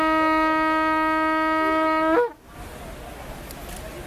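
A long twisted antelope-horn shofar blown in one loud, steady, sustained blast. The blast breaks off with a brief upward crack about two and a half seconds in, leaving only faint background noise.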